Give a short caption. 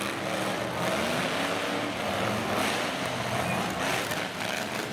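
Several demolition-derby truck engines revving hard, their pitch rising and falling again and again as the trucks accelerate and ram, with a few sharp knocks among them.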